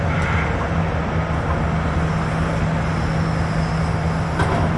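Excavator's diesel engine running at a steady, even drone.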